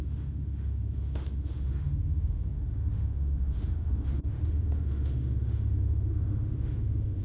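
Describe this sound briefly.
A steady low rumble throughout.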